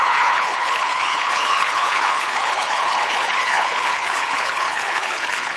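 Audience applauding: a dense, steady clatter of many hands clapping, with voices calling out over it.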